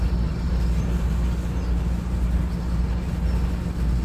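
A steady low hum with faint background hiss and no distinct handling sounds.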